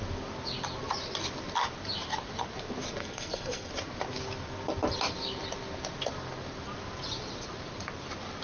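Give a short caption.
Scattered sharp clicks and taps of a small precision screwdriver and fingers on a small wooden box as its cover screws are undone and a side panel is lifted off, over faint steady tones in the background.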